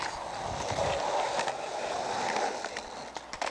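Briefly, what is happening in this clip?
Skateboard wheels rolling over rough asphalt: a steady gritty rolling noise broken by scattered sharp clacks of the board.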